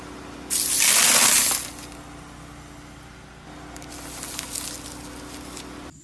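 A car tyre crushing foam balls and a block of floral foam with a loud crunch lasting about a second, a second into the clip, over the steady hum of the car's idling engine. A few faint crackles follow as the foam settles under the tyre.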